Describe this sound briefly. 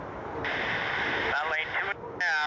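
Unlimited hydroplane's turbine engine running at speed.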